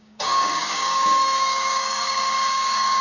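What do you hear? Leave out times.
Electric hydraulic pump motor of an ATV snowplow running with a steady high whine.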